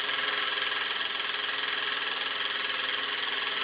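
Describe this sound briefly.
Pressurized rhombic-drive Stirling engine running steadily, a dense mechanical whir with a high steady whine on top.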